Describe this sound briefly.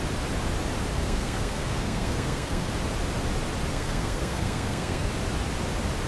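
Loud, steady static hiss: an even noise spread across low and high pitches, without tones or breaks.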